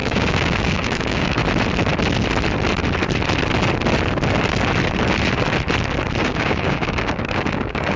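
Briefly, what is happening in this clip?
Motorcycle riding noise heard from a helmet-mounted camera.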